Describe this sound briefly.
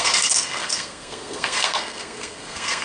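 A metal fork stirring a salad of Korean-style carrot, cheese, croutons and mayonnaise in a stainless steel bowl: irregular clinks and scrapes of metal on metal with the wet rustle of the salad.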